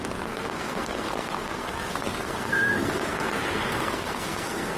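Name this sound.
rain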